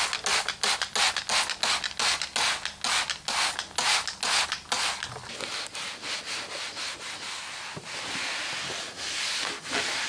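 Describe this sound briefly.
A cloth wiping over the plastic engine cover of a Mercedes SL500 engine bay, a steady rubbing.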